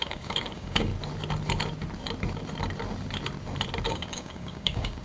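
AR-15 collapsible buffer tube being unscrewed by hand from the lower receiver: irregular light metallic clicks and scraping as the tube turns in the receiver threads.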